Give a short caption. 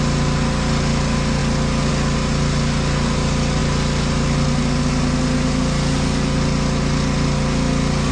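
Pressure washer engine running steadily, with the hiss of water jetting from a rotary surface cleaner onto concrete.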